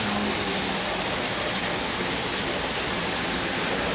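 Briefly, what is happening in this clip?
Model trains running on an O-gauge layout: a steady noise of wheels and motors on metal three-rail track, with a faint hum.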